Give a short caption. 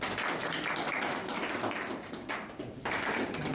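A small group clapping their hands in spells.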